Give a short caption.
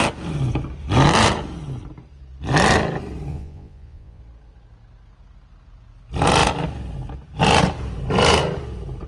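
Mercedes-AMG C63 (W204) 6.2-litre V8 revved while standing.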